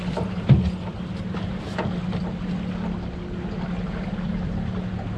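A boat's motor running with a steady hum over wind and water noise, with one sharp knock about a second in.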